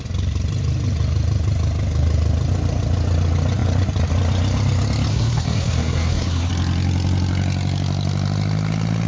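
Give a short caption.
Engine of a 1920s Henderson inline four-cylinder motorcycle running.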